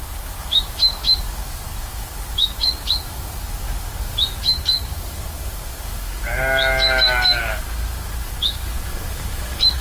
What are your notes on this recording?
This is the sound of Julia Desch's meadow in the summertime when she was still at Beech Hill Farm. This is the place where I discovered how important it is to care about wool and where it's from, and these are her sheep baa-ing along with the birds.